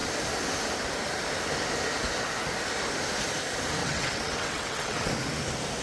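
Miele Triflex HX2 cordless stick vacuum running at maximum power: a steady, even whir of motor and suction with a faint high whine.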